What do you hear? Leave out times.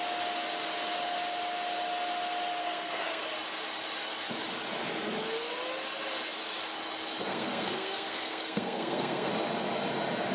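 Homemade LPG-fuelled jet engine built around a vacuum cleaner motor, running with a high whine over a steady rushing roar.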